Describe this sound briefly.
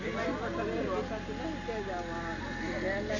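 Several people talking over one another, with a vehicle engine idling steadily underneath.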